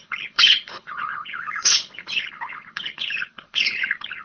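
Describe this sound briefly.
Budgerigars chattering.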